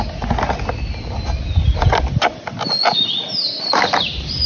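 Hard plastic toy vehicles knocking and clattering as they are handled and set down, a handful of short sharp knocks, the loudest about four seconds in. A bird calls faintly in the background with short high whistles.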